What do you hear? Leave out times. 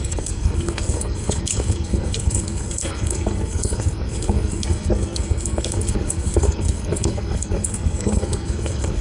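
Campfire burning: wood crackling and popping at irregular intervals over a steady low noise of the flames, with one louder pop late on.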